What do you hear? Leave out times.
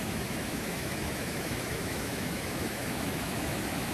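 Muddy floodwater rushing steadily in whitewater over the rocky spillway of a reservoir overflowing in flood.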